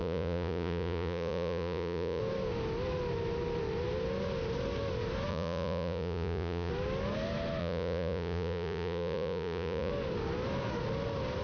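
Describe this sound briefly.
FPV quadcopter's motors and propellers whining. Several close tones rise and fall in pitch constantly as the throttle changes.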